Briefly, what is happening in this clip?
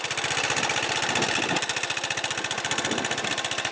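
International Harvester Cub Cadet 123 garden tractor's single-cylinder engine idling with a rapid, steady putter, heard through a camcorder's built-in microphone.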